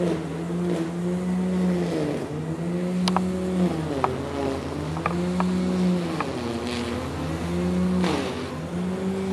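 Honeybees flying around an open hive close to the microphone, their overlapping buzz rising and falling in pitch as individual bees pass, with a few light clicks from the wooden frames being handled.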